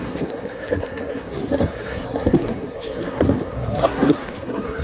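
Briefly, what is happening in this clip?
Skateboard wheels rolling over concrete with a steady rumble, broken by sharp knocks as the wheels cross seams and edges in the slabs.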